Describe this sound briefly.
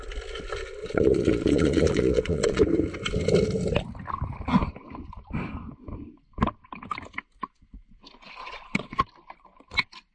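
Water gurgling and sloshing, heard through an underwater camera.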